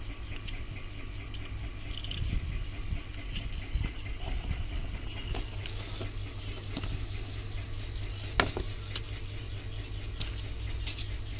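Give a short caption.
Light clicks and rustling from handling plastic Mini 4WD model cars, with two sharper clicks late on, over a steady low rumble.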